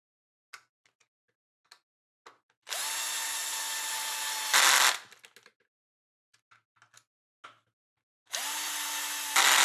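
Bosch cordless screwdriver driving screws into a plastic RC car chassis, in two runs of steady motor whine about four seconds apart. Each run rises briefly in pitch as it spins up and ends in a short, louder, harsher burst as the screw tightens down. Light clicks of the parts being handled come in between.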